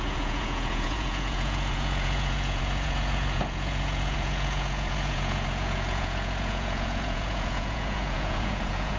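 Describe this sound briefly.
A Ford 7.8 L inline-six turbo diesel in a 1988 Ford LN8000 feed truck, running steadily as the truck drives.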